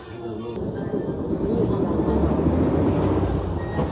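Hyundai New Super Aerocity city bus engine getting louder as the bus pulls away and accelerates through a turn, heard from the front of the cabin, with a deepening rumble and road noise.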